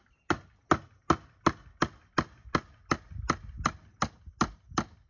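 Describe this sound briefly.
Claw hammer striking a wooden rung to fix it to a pole ladder.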